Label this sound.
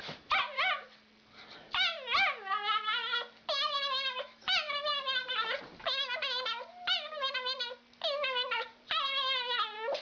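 dog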